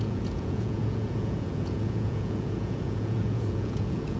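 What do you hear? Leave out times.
Airliner cabin noise in flight: a steady, fairly loud drone of engines and rushing air, with a strong low hum.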